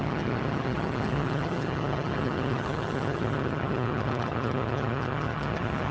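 Electric train crossing a high stone railway viaduct overhead: a steady running rumble that slowly fades as the train moves away.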